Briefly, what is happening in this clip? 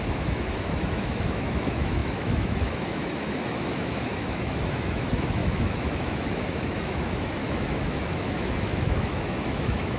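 A fast, silt-laden glacial meltwater river rushing through turbulent rapids, a steady loud roar, with wind buffeting the microphone.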